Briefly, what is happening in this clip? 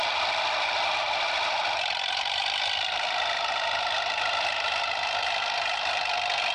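A steady, unbroken mechanical whir, like a small motor running, with faint steady tones and no knocks or breaks.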